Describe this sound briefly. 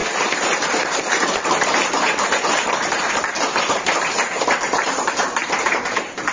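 Audience applauding.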